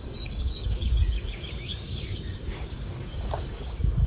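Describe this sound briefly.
Small birds chirping and twittering in the background.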